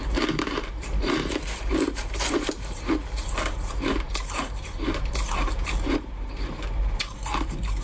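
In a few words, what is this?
ice chewing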